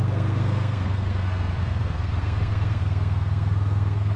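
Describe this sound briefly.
Honda Rebel 500's parallel-twin engine, heard from the rider's seat while under way.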